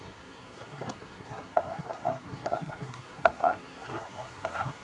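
Ginger-garlic paste sizzling and spluttering in hot oil in a non-stick frying pan, stirred with a wooden spatula that scrapes and taps against the pan, with a few sharp clicks.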